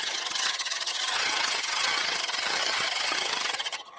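A truck-mounted winch winding in its steel cable under load as it lifts a seed-drill hitch: a steady, loud mechanical rasp of very rapid fine clicks that stops a little before the end.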